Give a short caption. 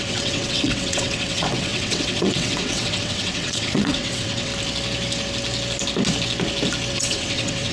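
Motorized weasel balls churning in water.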